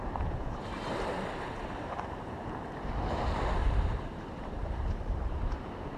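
Sea waves washing in, two swells of surf about a half and three and a half seconds in, over a steady low rumble of wind on the microphone.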